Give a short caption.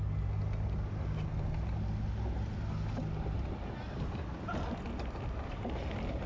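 Wind buffeting the microphone of a camera riding on a moving bicycle: a steady low rumble.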